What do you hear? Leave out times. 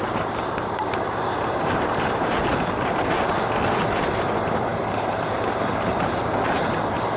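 Twin diesel engines of a Caterpillar 627B wheel tractor-scraper running hard under load, a loud steady din with occasional sharp clanks from the machine. It starts after a brief gap.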